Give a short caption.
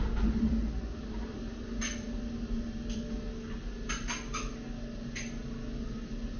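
Ghost train ride car running through its dark ride with a steady hum and rumble.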